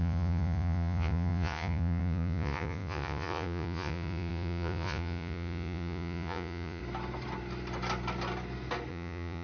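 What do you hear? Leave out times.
John Deere 26G mini excavator's 20 hp diesel engine running steadily under hydraulic work.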